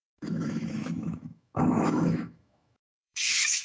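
Pencil drawn along a plastic ruler on paper lying on a desk: two rasping strokes, the first about a second long and the second shorter. A brief louder hiss comes near the end.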